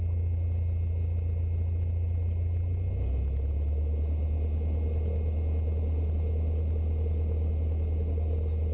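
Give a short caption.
Cessna 152's four-cylinder Lycoming piston engine running, heard from inside the cabin as a steady low drone.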